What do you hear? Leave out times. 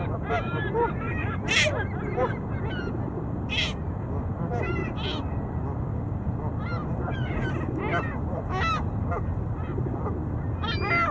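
A flock of geese honking: many short calls, some close and loud, scattered throughout, over a steady low background rumble.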